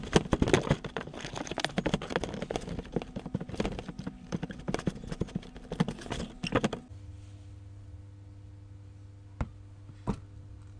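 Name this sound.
slime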